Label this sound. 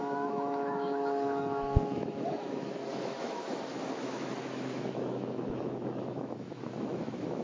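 propeller plane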